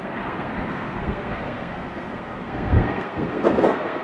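Jet engines of an easyJet Airbus A320-family airliner running at low power in the landing flare, a steady distant rush with a faint thin whine. Wind buffets the microphone in gusts about three seconds in.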